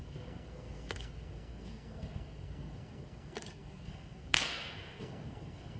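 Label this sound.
karate strikes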